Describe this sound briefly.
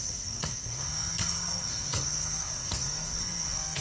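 Hand hoe blade chopping into dry, loose soil.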